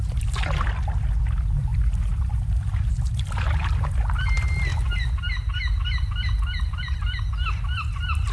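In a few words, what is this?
water lapping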